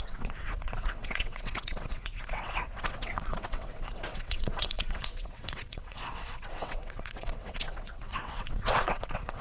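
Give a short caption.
Close-miked eating sounds of someone eating mackerel in okra soup with fufu by hand: chewing with scattered short mouth clicks.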